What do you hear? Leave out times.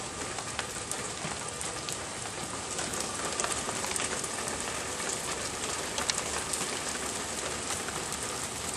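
Steady rain falling on a stone patio and steps, with many small drips pattering.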